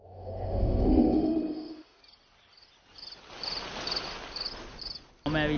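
A deep rumbling swell that rises and dies away over the first two seconds, then insect chirping, about two chirps a second, over a hiss. A man starts speaking just before the end.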